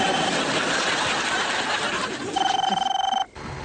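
Telephone ringing: two ring bursts about two seconds apart, each about a second long with a fast warble. The second ring cuts off short.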